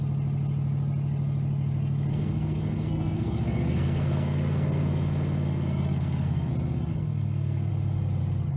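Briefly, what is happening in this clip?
The super loud exhaust of a 1983 Chevrolet Camaro, heard from inside the cabin while it cruises at low revs.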